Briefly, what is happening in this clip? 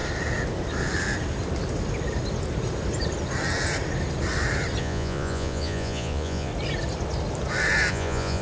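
Wild birds calling over a steady low rumble.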